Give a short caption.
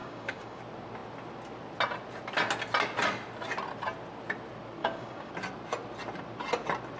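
Light, irregular metallic clicks and clinks of hand tools and parts under a car while a motor mount is worked loose from a lowered subframe.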